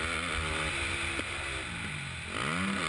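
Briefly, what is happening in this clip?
KTM 450 SX quad's single-cylinder four-stroke engine revving hard and easing off again and again, in about a dozen rising and falling sweeps as the rider works the throttle and gears around the track. A steady rush of wind on the helmet microphone runs underneath.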